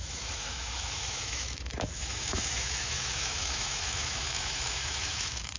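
A red-hot steel horseshoe sizzles steadily as it is pressed against a horse's hoof wall during hot fitting, the hoof horn burning where the shoe seats. There is a sharp click about two seconds in.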